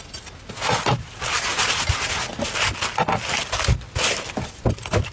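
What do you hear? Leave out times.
Chinese cleaver cutting napa cabbage on a wooden chopping board: irregular crisp cuts and scrapes through the leaves.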